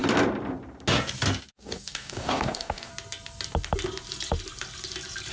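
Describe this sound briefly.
An aluminium cooking pot clanking as it is set down on a cast-iron wood stove: several sharp knocks, the pot ringing briefly after them.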